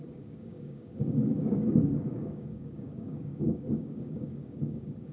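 Thunder rumbling over steady rain: a loud low roll starts suddenly about half a second in, then dies away in several smaller rumbles.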